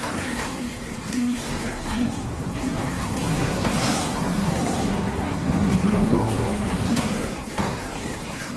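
Water running from a hand-held shower sprayer onto hair during a rinse at a salon backwash basin: a steady spray and splash.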